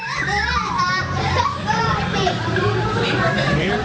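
A group of young children calling and chattering, many voices overlapping, over a low rumble.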